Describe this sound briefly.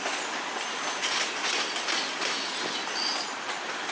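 Freight train cars rolling past, wheels clicking over rail joints with some wheel squeal.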